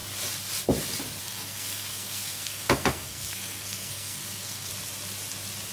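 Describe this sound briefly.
Shredded cabbage and carrots sizzling in a hot wok while being stir-fried, the metal ladle scraping and clacking against the pan at irregular intervals.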